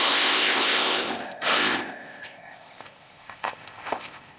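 Cordless drill-driver running: one long run of over a second, then a short burst, driving screws into the sheet-metal service panel of an outdoor HVAC condenser unit. A few light clicks follow.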